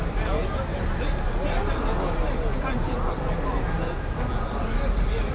Participation in protest crowd, Student sit-ins in the alley
Binaural recordings, Sony PCM D100 + Soundman OKM II